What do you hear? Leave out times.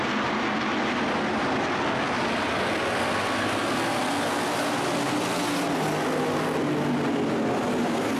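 Several IMCA Hobby Stock dirt-track race cars running hard around the oval, a loud, steady engine drone whose pitch wavers up and down as the cars pass and go into the turns.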